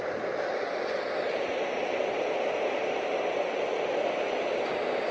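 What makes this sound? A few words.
backhoe engine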